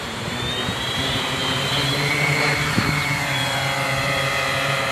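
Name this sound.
drone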